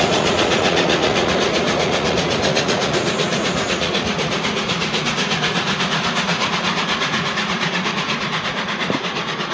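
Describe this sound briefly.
Steam-hauled train pulling away and fading steadily into the distance: the rapid, even exhaust beat of 60163 Tornado, a three-cylinder A1 Pacific steam locomotive, mixed with the clatter of the coaches' wheels on the rails.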